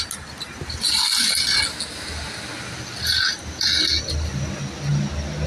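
PVC plastic pipe fittings scraping and knocking against each other and the pump body as they are handled and pushed into place, in four or five short bursts.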